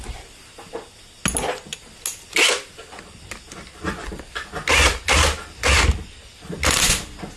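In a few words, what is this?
power drill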